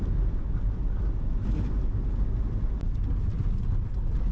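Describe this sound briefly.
Small bus driving along, heard from inside the cabin: a steady, loud low rumble of engine and road noise.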